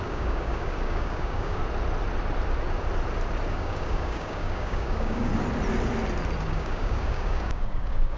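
Wind blowing across the microphone with a low outdoor rumble, and a faint brief hum about five and a half seconds in; the wind grows louder and gustier near the end.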